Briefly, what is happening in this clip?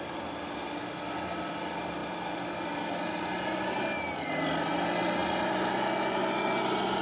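Radio-controlled semi-truck running along the track, its motor sound steady and growing louder as it comes close.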